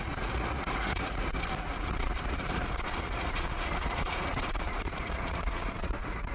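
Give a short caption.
Heavy wind rushing over the microphone of a fast-moving electric scooter.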